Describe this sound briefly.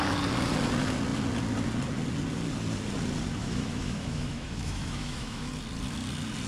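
Petrol walk-behind lawn mower engine running steadily while cutting grass, growing louder and fainter in slow swells as the mower is pushed up and down the lawn.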